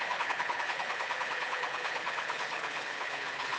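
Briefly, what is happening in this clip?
Small flat-die pellet mill and its drive engine running under load as ground bark is fed in, a steady mechanical drone with a rapid, even beat.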